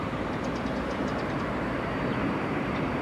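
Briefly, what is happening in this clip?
Translohr rubber-tyred guided tram running along the street and passing close by, its running noise growing louder as it comes near.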